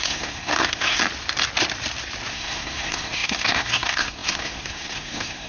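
Corn plants being handled by hand: dry leaves and husks rustling and crinkling in irregular bursts.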